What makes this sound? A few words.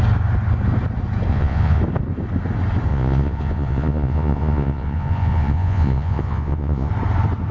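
freight train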